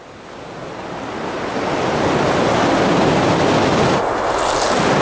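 Rushing sea noise fading in from silence and growing steadily louder, with a brief dip and change in tone about four seconds in.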